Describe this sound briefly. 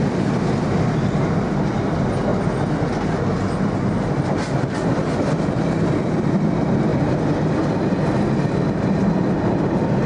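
Bogie oil tank wagons of a freight train rolling past at speed, their wheels clattering over the rail joints in a steady clickety-clack with many metallic clicks.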